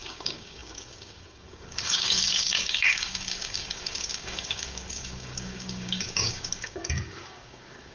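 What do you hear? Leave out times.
Kefir flatbread dough frying in deep hot oil in a cast-iron pan.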